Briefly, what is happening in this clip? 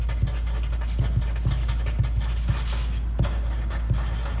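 Writing on paper: irregular scratching strokes of a writing tip, continuing throughout, over a steady low hum.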